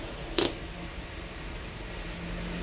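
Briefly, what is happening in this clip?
Light ticks of a small brass watchmaker's tool.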